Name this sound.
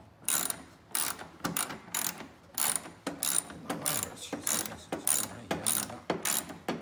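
ratchet wrench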